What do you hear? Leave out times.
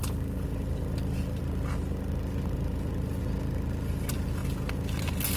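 Close-up chewing of a crusty bread chicken sandwich, with scattered crunches and crackles, over a steady low hum inside a car.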